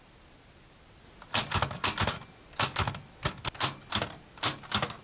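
Manual typewriter being typed on: sharp, irregular key strikes of the type bars against the paper, about three a second, starting about one and a half seconds in after near silence.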